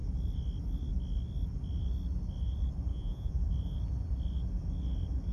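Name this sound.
cricket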